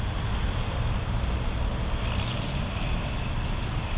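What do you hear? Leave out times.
Diesel locomotives of a Norfolk Southern mixed freight approaching slowly, their engines running with a steady low rumble.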